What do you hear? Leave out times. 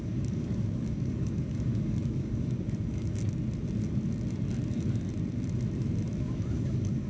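Cabin noise of a Boeing 737-800 rolling along the runway: a steady low rumble of its engines and wheels, with no spool-up, and a couple of faint clicks.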